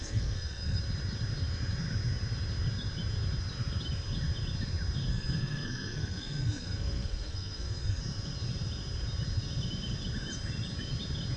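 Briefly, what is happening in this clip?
Outdoor webcam ambience: a steady low rumble with faint, scattered bird chirps and a thin, constant high whine.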